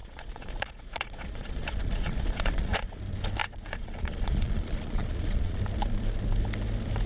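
Car driving in the rain, heard from inside the cabin: the engine hums, settling into a steady low drone about two and a half seconds in, under scattered sharp clicks and taps while the windscreen wipers sweep.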